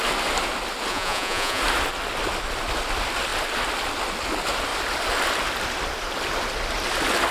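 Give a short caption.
Small wind-driven waves breaking and washing over a pebble shore in irregular surges, with wind buffeting the microphone.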